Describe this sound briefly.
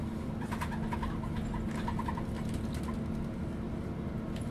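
MAN NÜ283 city bus heard from inside the passenger cabin while under way: a steady diesel engine drone with the bodywork and fittings rattling.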